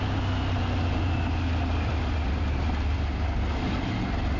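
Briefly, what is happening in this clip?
Off-road vehicle's engine running steadily while driving, with road noise.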